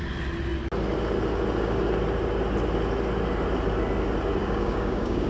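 Holden Colorado ute driving along a dirt track: steady engine and tyre noise heard from outside the vehicle, louder from about half a second in.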